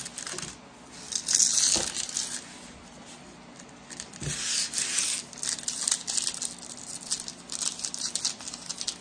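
The foil wrapper of a basketball trading-card pack being torn open and crinkled by hand, with two louder rips about one and a half and four and a half seconds in and small crinkles between them.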